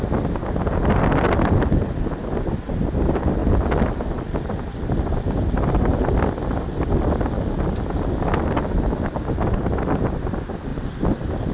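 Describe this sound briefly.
Wind buffeting the microphone of a handlebar-mounted camera on a road bike at riding speed: a loud, gusting rumble that rises and falls.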